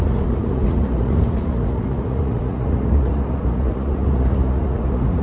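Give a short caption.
Interior running noise of a Mercedes-Benz Citaro O530G articulated bus under way: a steady low drone from the bus's diesel engine and drivetrain, mixed with tyre and road noise.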